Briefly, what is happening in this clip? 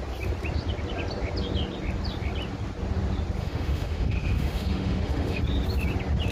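Small birds chirping in quick, scattered calls over a low rumble.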